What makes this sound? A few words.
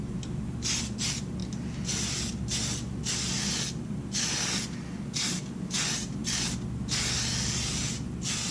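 spray can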